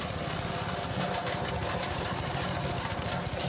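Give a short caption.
Small engine running steadily under load, driving a coconut-husk grinder that shreds husk into coir fibre and cocopeat dust.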